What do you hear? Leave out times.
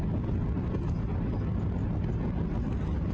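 A car driving at a steady speed, heard from inside the cabin: a loud, steady low rumble of engine and tyres on the road.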